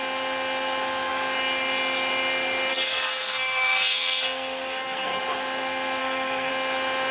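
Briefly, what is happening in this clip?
Jointer running with a faint, steady hum.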